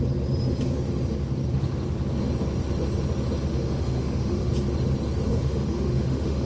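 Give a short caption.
Caterpillar C13 ACERT straight-six diesel of a NABI 40-foot transit bus, heard from inside the bus, running with a steady low drone that holds one pitch throughout.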